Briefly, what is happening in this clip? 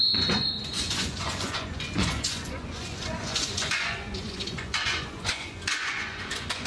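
Footballers shouting and calling across an open pitch.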